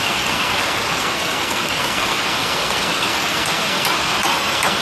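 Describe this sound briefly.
Steady rain falling.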